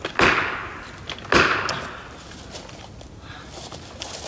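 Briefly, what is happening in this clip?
Heavy blows driving a felling wedge into the cut of a large hemlock to tip it over.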